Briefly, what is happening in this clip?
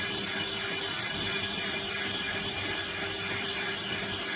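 Large lathe boring the inside of a 1.4301 (AISI 304) stainless steel pipe with a long boring bar: a steady machine hum under an even, hissing cutting noise.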